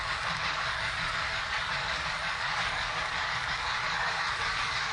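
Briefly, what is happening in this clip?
Norfolk and Western steam train running on the rails: a steady low rumble.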